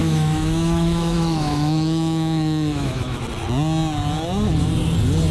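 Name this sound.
dirt bike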